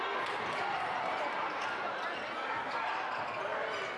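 Basketball dribbled on a hardwood gym floor, bouncing in short sharp strikes under the talk of the crowd in the hall.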